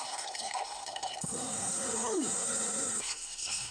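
Water squeezed through a squeeze-type filter pours in a steady stream into a metal cookpot. About one and a half seconds in, it gives way abruptly to a steady hiss with one brief falling tone, and near the end a spoon stirs in the pot.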